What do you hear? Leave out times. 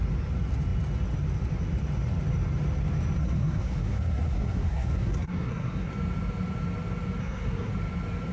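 Steady low rumble of an airliner cabin in flight, the drone of the jet engines and airflow heard from a passenger seat.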